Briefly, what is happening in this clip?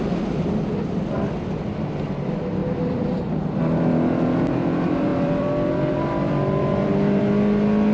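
Modified Subaru BRZ's naturally aspirated flat-four, with a catless exhaust and header, at full throttle heard from inside the cabin.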